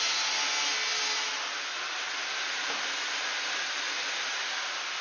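Table saw running steadily, its spinning blade cutting through a wooden board.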